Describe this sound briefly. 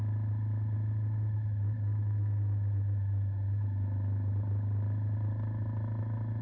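Bajaj Avenger motorcycle's single-cylinder four-stroke engine running steadily under way.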